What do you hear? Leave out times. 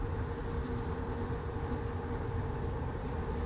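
Continuous riding noise from a Rawbike electric bike under way: heavy rumble with a hiss of wind and tyres, and a steady motor whine at one even pitch throughout.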